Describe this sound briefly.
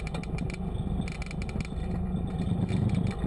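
Off-road vehicle driving along a rough dirt trail: steady engine and road noise, with occasional knocks and rattles.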